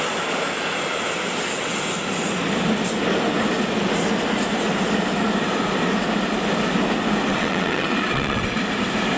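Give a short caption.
Container freight train's wagons rolling past close by.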